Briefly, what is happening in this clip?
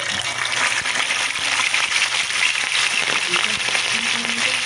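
Whole milkfish (bangus) going into hot cooking oil in a wok.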